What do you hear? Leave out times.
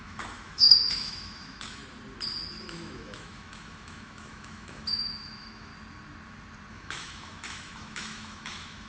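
A table tennis ball clicks back and forth between rackets and the table in quick rallies, many of the table bounces ringing briefly.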